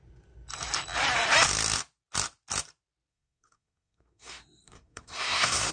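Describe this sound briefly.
Small powered driver with a socket running two nylon-insert lock nuts down onto a bus bar on battery cell terminals: two short runs of the tool.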